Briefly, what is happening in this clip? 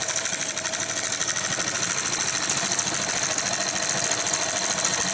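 Pathescope 200B 9.5mm cine projector running with film threaded and the lamp off, its first test run: the motor and film mechanism run steadily with a continuous whine.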